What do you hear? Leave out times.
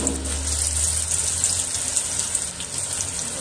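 Onion bhajiya deep-frying in a pan of hot oil: a steady hiss of bubbling oil with fine crackling throughout.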